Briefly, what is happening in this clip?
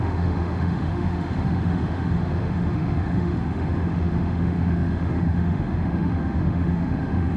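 Kubota DC-105X rice combine harvester running steadily while it cuts the crop, its engine giving a constant low hum.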